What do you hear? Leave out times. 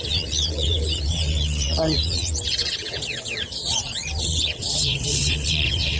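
Towa-towa seed finches singing in competition: fast, continuous runs of high chirps and warbles. A steady low rumble lies underneath.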